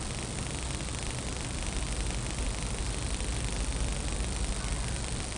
Soundscapes > Urban
2025 09 09 17h50ish Gergueil D35F - Between electric pylons - H2N MS150
Subject : Ambience recording of the electrical pillons when walking between Gergueil and Poisot. Positioned in between them :) Date YMD : 2025 September 09 17h50 ish Location : Gergueil 21410 Bourgogne-Franche-Comté Côte-d'Or France. GPS = 47.245333111172044, 4.824121603791355 Hardware : Zoom H2n MS150° mode. Set at 10 gain. Weather : Cloudy. Processing : Trimmed and added some gain in Audacity.